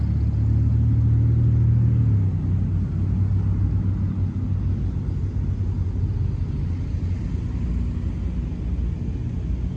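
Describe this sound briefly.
Diesel locomotive engines running with a steady low drone.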